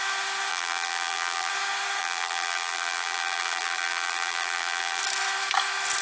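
Spray booth exhaust fan running with a steady hum of several even tones. Gloved hands rustle briefly at the start, and from about five seconds in there is handling noise: rubbing and clicks, with one sharp click.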